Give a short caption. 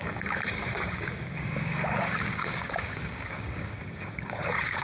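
Someone walking through tall grass: irregular swishing and rustling of stems against legs and body in bursts, with a few sharp clicks.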